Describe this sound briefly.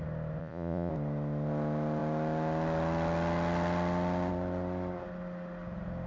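Turbocharged 2.0 L EcoBoost four-cylinder of a big-turbo Ford Focus ST pulling hard through the gears. Its pitch climbs steadily in each gear and drops at several upshifts, and a loud rushing hiss builds with the revs on the two longest pulls.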